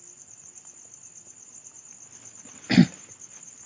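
Crickets chirping steadily in the background, a fast pulsing high trill, with one short loud noise about three seconds in.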